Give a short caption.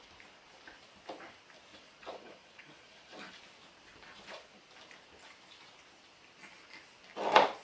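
Four-week-old puppies playing and scuffling on a tile floor.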